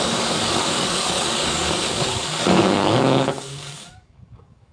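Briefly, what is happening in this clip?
Small homemade polypropylene and gaseous-oxygen hybrid rocket engine firing through a 3.5 mm hole drilled in a brass end cap.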